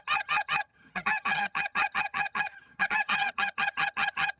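Loud goose honking in quick runs of clucks, about seven a second, each run lasting a second or two with short breaks between runs.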